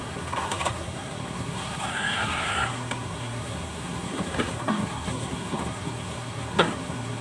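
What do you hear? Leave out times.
Backhoe loader's diesel engine running steadily while its digging arm works.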